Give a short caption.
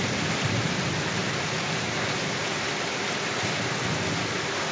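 Steady rain pouring down.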